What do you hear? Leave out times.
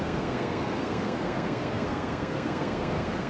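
Steady white noise, weighted toward the low end so it sounds like a soft, even rush, with no changes or events.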